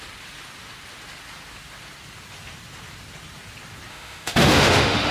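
Thunderstorm: a steady hiss of rain, then a sudden loud thunderclap about four and a half seconds in that slowly dies away.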